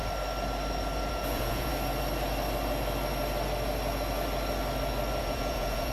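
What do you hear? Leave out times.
EMD SD70ACE diesel-electric locomotive's 16-cylinder two-stroke prime mover running at high idle: a steady heavy rumble with a constant high whine over it.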